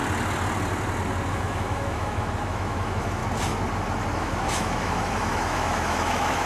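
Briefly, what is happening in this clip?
Diesel railcars of the Shikoku Mannaka Sennen Monogatari sightseeing train (JR Shikoku KiHa 185 series) running slowly past at close range. The engines rumble steadily under the wheel noise, and a few sharp clicks come from the wheels crossing the rails.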